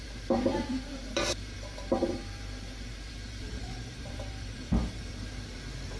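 A metal utensil knocking against a cooking pan while stirring: four short clanks with a brief ring, three in the first two seconds and one about five seconds in, over a low steady hum.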